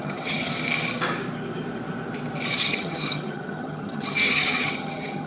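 Dry kibble rattling inside a Premier Kibble Nibble plastic treat-dispensing ball as a dog noses and rolls it across a rug, in four short clattering bursts about a second or more apart.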